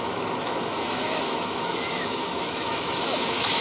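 Steady rushing wind on a camcorder microphone, with one sharp click about three and a half seconds in.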